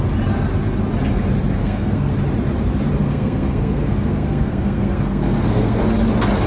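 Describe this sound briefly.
Steady low rumble of a running vehicle, with a faint even hum and no break or change.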